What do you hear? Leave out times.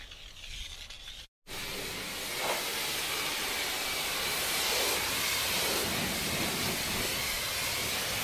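A pressure-washer lance sprays water onto a van's bodywork with a steady hiss.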